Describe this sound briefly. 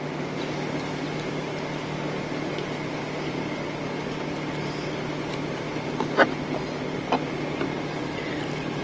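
Steady mechanical hum, with three short knocks.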